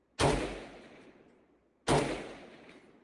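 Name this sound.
rifle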